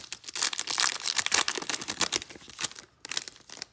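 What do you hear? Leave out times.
Foil wrapper of a 2021 Panini Playoff football card pack being torn open and crinkled in the hands.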